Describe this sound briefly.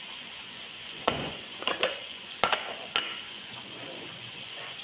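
Ground meat sizzling in a stainless steel wok: a steady high hiss.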